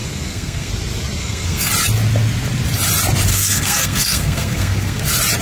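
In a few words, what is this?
knife scraping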